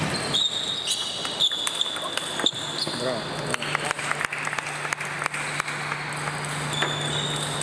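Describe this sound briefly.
Table tennis balls clicking off rackets and the table in rallies, a dense run of sharp clicks. Underneath are voices in a large hall and a steady low hum.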